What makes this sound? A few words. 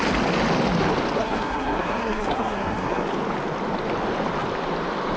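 river water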